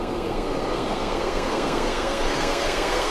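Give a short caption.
A rushing noise that slowly swells louder.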